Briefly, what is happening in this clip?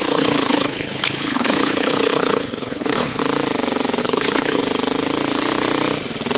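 Four-stroke single-cylinder dirt bike engine, heard from the rider's helmet, revving up and easing off again and again as the throttle is worked along a rough bush trail. A few sharp knocks from the bike over the rough ground come through at intervals.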